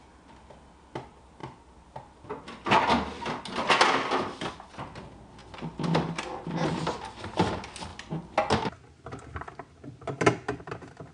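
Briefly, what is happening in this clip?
Groceries being put away in a refrigerator: a run of irregular clicks, knocks and clinks of items set onto plastic shelves.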